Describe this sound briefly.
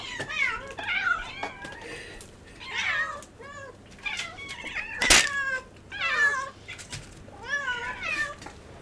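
Several kittens meowing insistently for food, many overlapping calls.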